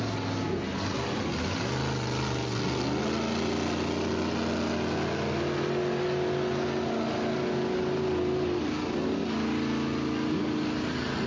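Two lifted trucks' engines held at high revs, their pitches holding and then stepping up and down, with tires spinning in smoke as the trucks pull in a tug of war.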